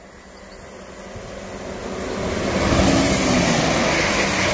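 A Chiltern Railways Class 168 diesel multiple unit, three units coupled, approaching at speed and passing close by. Its wheel and diesel-engine noise grows steadily into a loud rush that peaks about three seconds in, with tones dropping in pitch as it goes past.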